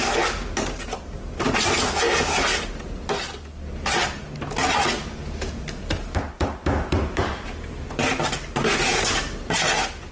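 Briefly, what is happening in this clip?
A metal spoon scraping thick soap batter out of a roaster oven's metal pan in repeated uneven strokes.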